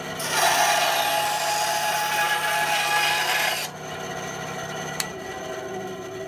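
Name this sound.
bandsaw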